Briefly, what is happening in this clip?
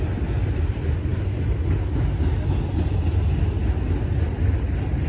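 Autorack freight cars rolling slowly past on the rails: a steady low rumble of wheels and car bodies.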